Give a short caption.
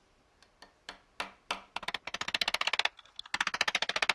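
Small hammer driving a 5/32-inch spring pin through two metal pieces clamped in a milling-machine vise. A few separate taps come first.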